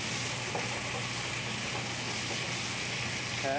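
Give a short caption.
Vegetables sizzling in a sauté pan over a gas burner, just deglazed with white wine, while they are stirred with tongs, over a steady low hum.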